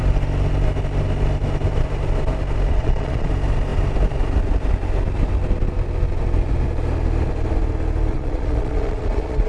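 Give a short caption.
BMW R1200RT's flat-twin boxer engine running under way at a steady speed.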